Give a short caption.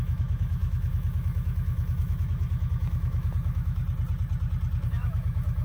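Vehicle engine running steadily while riding, heard from aboard the vehicle.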